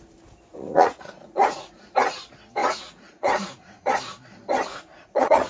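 Pet dog barking in a steady run of about nine evenly spaced barks, roughly one and a half a second, starting about a second in: it is barking at wolves on the television.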